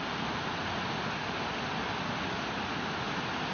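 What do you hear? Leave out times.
Steady rush of white water: a mountain stream cascading between boulders and a waterfall pouring into a plunge pool.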